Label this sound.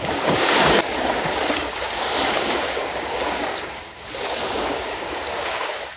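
lake waves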